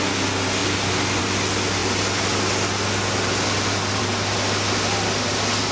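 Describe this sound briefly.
Motorboat engine running steadily under way while towing, with a constant rush of wind and water.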